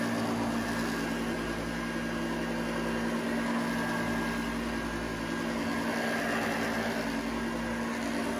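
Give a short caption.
Hoover Junior Exclusive U1206 upright vacuum cleaner running as it is pushed across carpet: a steady motor hum over the rush of air, its tone shifting a little as it moves.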